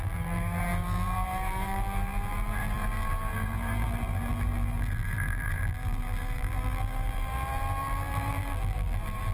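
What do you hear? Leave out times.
Car engine heard from inside the cabin under sustained acceleration.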